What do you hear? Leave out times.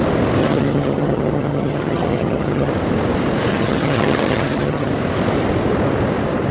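Ocean surf washing onto a flat sandy beach, a steady rushing that swells now and then as waves break, with wind buffeting the microphone.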